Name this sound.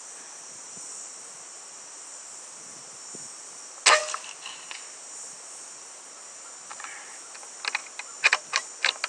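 air rifle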